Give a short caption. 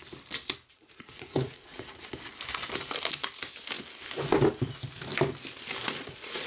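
Plastic shrink-wrap film being slit, torn and crumpled off a cardboard box.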